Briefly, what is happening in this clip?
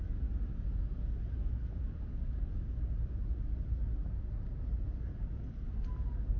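Outdoor urban ambience: a steady low rumble with a faint hiss above it.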